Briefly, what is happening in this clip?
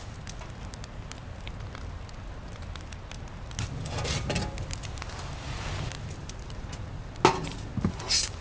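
Wood fire crackling in a small wood stove.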